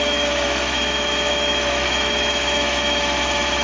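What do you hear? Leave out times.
2006 John Deere 320 skid steer loader's diesel engine running steadily under load while pushing snow, heard from the operator's cab, with a steady whine over the engine note.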